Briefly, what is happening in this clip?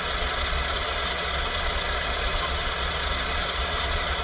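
LokSound 5 sound decoder playing its diesel locomotive engine sound at raised throttle, running steadily through small speakers not yet mounted in the shell.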